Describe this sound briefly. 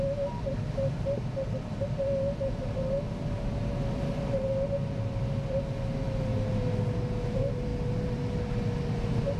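Steady rush of airflow in a Cirrus 75 glider's cockpit in gliding flight.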